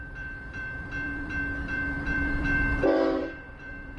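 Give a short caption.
A freight locomotive's air horn holds one long, unbroken chord over the loud rumble of a passing train.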